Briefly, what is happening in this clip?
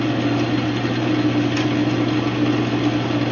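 South Bend 13-inch lathe running steadily while a twist drill held in the tailstock drill chuck bores into the spinning workpiece.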